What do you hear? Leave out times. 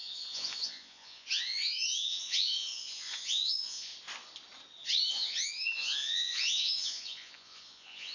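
Several caged European goldfinches of the large 'major' form singing and twittering.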